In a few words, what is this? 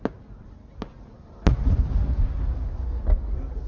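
firework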